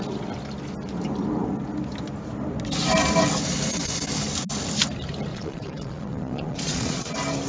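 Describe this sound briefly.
Water hissing from a garden hose spray nozzle as it is sprayed onto a car's front suspension and brake parts in the wheel well, rinsing off cleaner.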